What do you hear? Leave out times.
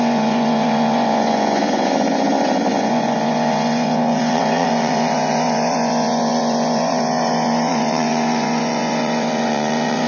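Small petrol engine of a mini weeder (rotary tiller) running at high speed while its tines churn loose soil. The engine note wavers up and down several times as the load on the tines changes.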